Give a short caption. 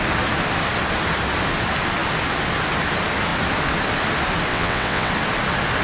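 Steady rain falling, an even continuous hiss, with a few faint short chirps now and then.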